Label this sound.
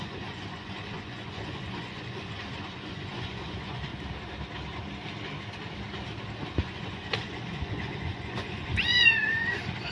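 kitten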